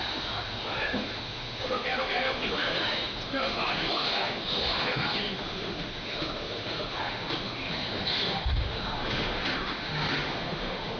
Market, Zhongle Rd., Minxiong Township - Walking in the market
Walking in the market, Traffic sound